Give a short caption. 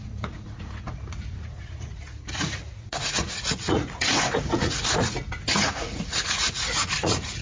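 Irregular knocks and clattering of hard objects.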